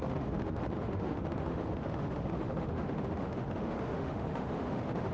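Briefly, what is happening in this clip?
Wind buffeting a microphone carried on a moving truck, with vehicle engine noise at speed running underneath.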